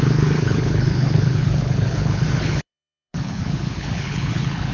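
A steady low engine hum, like a motor vehicle running nearby. It cuts to silence for about half a second near three seconds in, then resumes.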